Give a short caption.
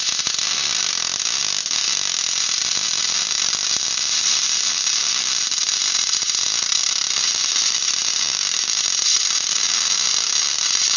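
MIG welding arc burning steadily as a continuous bead is laid on cracked cast iron: an unbroken, high-pitched crackling hiss.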